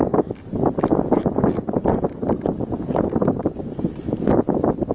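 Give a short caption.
Indistinct voices talking, with wind rumbling on the microphone.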